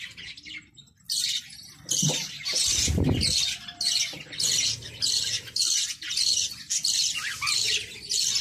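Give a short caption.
Budgerigar chirping and chattering in quick, repeated short calls.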